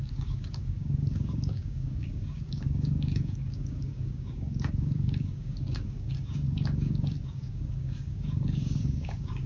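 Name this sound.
cat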